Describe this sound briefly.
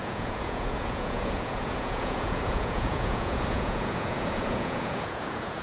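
Ocean surf: waves breaking and washing up a sandy beach, a steady rushing hiss.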